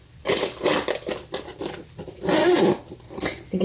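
Zipper of a makeup bag being pulled in several short strokes and one longer pull, with a sharp click near the end.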